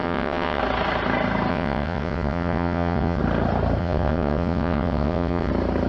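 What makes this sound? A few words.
helicopter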